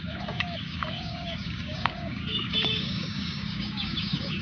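Animal calls: short calls repeating about twice a second, then higher chirps in the second half.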